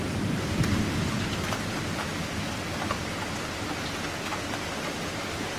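Steady rain during a thunderstorm, with scattered drop ticks. A low thunder rumble dies away over the first second or two.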